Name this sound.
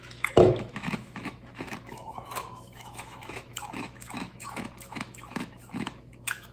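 breathing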